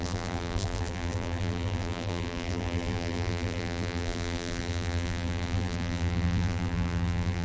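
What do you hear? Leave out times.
Heavy diesel truck engines running steadily.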